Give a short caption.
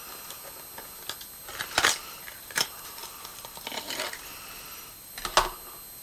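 Clear plastic lure packaging being opened and handled, giving a string of sharp clicks and crinkles as a plastic squarebill crankbait is worked out of it.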